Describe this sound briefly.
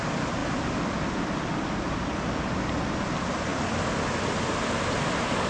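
Steady rush of river water flowing over shallow rapids.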